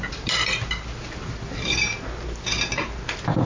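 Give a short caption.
Metal fork and spoon clinking against ceramic plates as food is served, about five separate clinks with a short ring after each.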